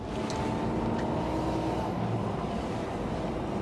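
Truck engine and road noise heard from inside the cab while driving, a steady drone with a low hum.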